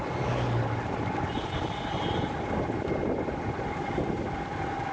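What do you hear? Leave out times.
Motorcycle running at a steady, slow riding speed, heard through a helmet-mounted camera with road noise and a steady whining tone running through it.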